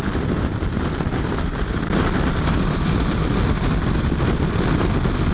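Kawasaki Versys 650 motorcycle riding at road speed: its parallel-twin engine runs under a steady rush of wind on the microphone. The noise grows a little louder about one and a half seconds in.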